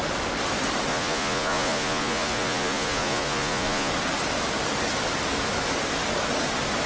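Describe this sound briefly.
Steady rain: an even hiss with a few slightly louder drop taps now and then.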